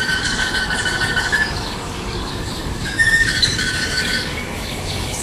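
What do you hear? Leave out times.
Birds calling.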